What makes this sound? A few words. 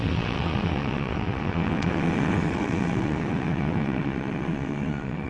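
ambient noise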